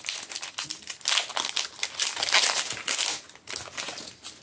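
Foil booster-pack wrapper crinkling and rustling in irregular flurries as it is handled, easing off near the end.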